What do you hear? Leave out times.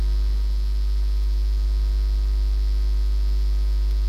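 Steady electrical mains hum with a stack of evenly spaced overtones, unbroken throughout.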